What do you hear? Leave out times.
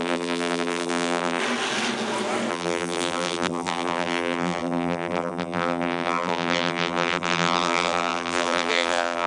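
SK Modified race cars' V8 engines running at racing speed.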